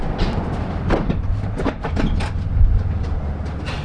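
Irregular metallic clanks and rattles from work with a transmission jack and its chains under a car on a lift, about a dozen in four seconds, over a steady low hum.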